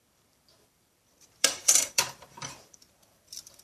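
Craft scissors being picked up and handled: a quick cluster of sharp clicks and clacks about one and a half seconds in, then a few faint ticks near the end.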